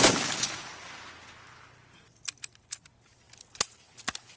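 A short, loud burst from a belt-fed machine gun at the very start, its echo dying away over about two seconds. After that come several single gunshots spaced irregularly through the rest.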